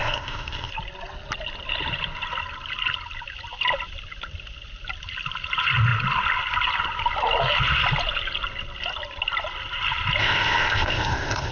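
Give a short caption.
Water heard from a camera held underwater.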